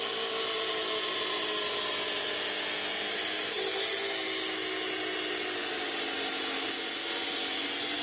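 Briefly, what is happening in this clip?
Angle grinder with a Tyrolit diamond blade cutting through hard reinforced tile: a steady grinding whine under load.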